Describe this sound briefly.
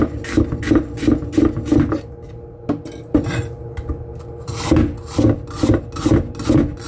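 Kitchen knife slicing a bitter melon on a wooden cutting board.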